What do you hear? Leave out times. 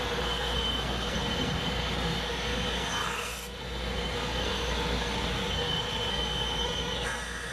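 MultiCam 3000 Series CNC router cutting sheet wood: a steady high spindle whine over the continuous rush of the cutting and the dust-extraction hose.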